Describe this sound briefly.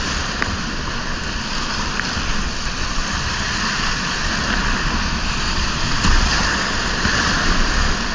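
Whitewater rapids rushing steadily around a kayak.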